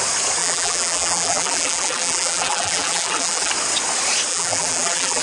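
Steady rush of flowing water, like a stream, with a few faint ticks scattered through it.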